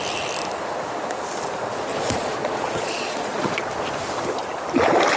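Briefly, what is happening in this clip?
Low, steady rush of river current around wading anglers.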